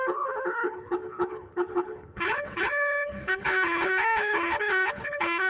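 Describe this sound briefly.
Telolet basuri horn system playing a fast tune, its horn notes stepping one after another with several pitches sounding together, without pause.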